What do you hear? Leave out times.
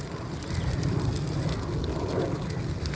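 Gravel crunching under a power wheelchair's tyres as it rolls along a path, mixed with the footsteps of someone walking behind, over a steady low rumble with scattered sharp clicks.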